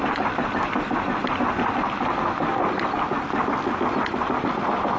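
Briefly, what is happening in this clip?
Motor-driven rollers of a 63-inch cold laminating machine running, a dense clicking mechanical noise.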